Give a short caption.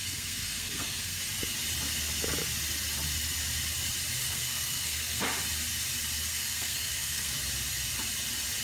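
Hydraulic car lift lowering a car, its release valve giving a steady hiss that eases slightly as the car comes down.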